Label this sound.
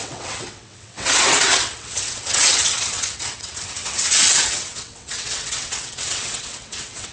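packaging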